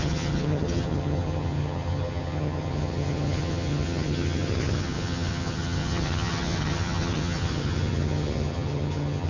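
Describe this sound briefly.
Shark PowerDetect Pet upright vacuum cleaner running on carpet: a steady motor hum under a rush of air as it sucks up lint and dust, swelling and easing a little as it is worked along the carpet.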